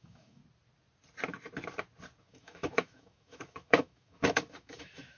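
Fingers tapping and scraping on a cardboard advent calendar box while prying open one of its small doors: a string of short clicks and rustles, the sharpest about four seconds in.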